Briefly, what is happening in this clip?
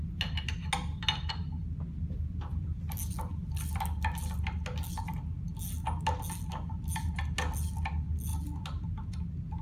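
Steel wrenches clicking and clinking irregularly against the housing-segment bolts of a rotary lobe pump as the bolts are loosened.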